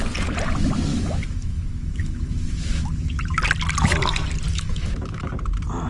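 Water splashing and trickling around a small boat on a river, over a steady low hum.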